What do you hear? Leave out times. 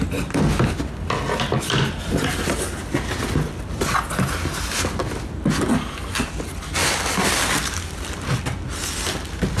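Cardboard shipping box being opened by hand: packing tape tearing, cardboard flaps scraping, and plastic packaging crinkling as items are pulled out. Sharp knocks throughout.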